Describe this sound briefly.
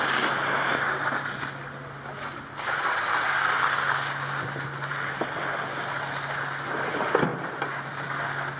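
Fire hose stream hissing as it soaks smouldering debris during mop-up, with a steady low hum underneath.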